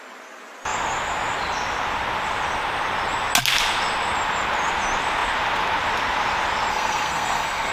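A single sharp crack with a short ring and low thump about three seconds in, the discharge of a Weihrauch HW100 .22 PCP air rifle, over a steady background hiss that starts abruptly about half a second in.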